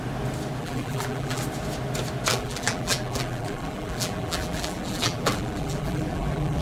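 Tarot cards being shuffled by hand: a run of about eight sharp card snaps at irregular intervals.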